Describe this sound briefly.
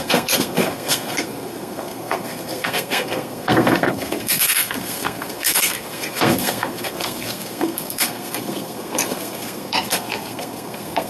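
Light metallic clicks and taps of a piston ring compressor and piston being worked into the cylinder of a Briggs & Stratton vertical engine block.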